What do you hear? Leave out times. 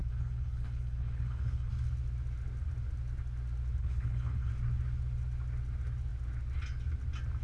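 Fishing boat's engine running steadily, a constant low rumble.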